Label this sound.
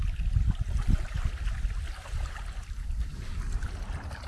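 wind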